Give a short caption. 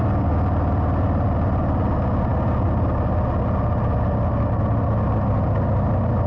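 Harley-Davidson V-twin motorcycle engine running at a steady pitch while being ridden.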